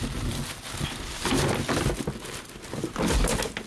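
Tissue paper crinkling and rustling as a hand rummages through a bag stuffed with it, louder in bursts about one and a half seconds in and again near three seconds.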